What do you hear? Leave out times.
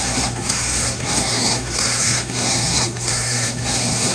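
Direct-to-film printer printing.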